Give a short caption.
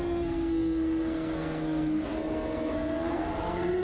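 600cc sport bike's engine at full race pace, its pitch climbing under acceleration and sinking as it slows for corners, with quick dips at several upshifts. Wind rush runs under the engine note.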